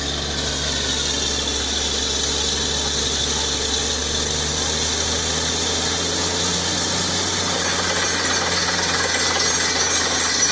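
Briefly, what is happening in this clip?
Truck-mounted borewell drilling rig running steadily while drilling, a loud low machine drone with a hiss of water and slurry over it.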